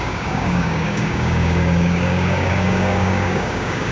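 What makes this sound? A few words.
vehicle engine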